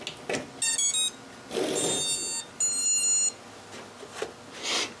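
Battery lead clicking into the Floureon Racer 250 quadcopter, then its brushless motors sounding the ESC power-up tones: a quick run of short stepped beeps, followed by two longer beeps. A handling rustle comes near the end.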